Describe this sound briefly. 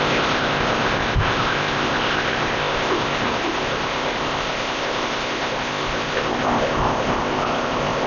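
Small waterfall and rocky forest stream rushing steadily.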